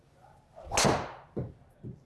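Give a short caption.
Cobra Darkspeed Max driver striking a golf ball.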